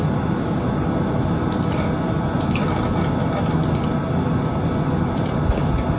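Several separate computer mouse clicks, spread irregularly, over a faint steady hum.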